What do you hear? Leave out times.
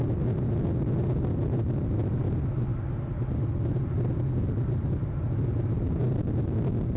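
Steady, loud rushing of wind on an outdoor nest-camera microphone, heaviest in the low range.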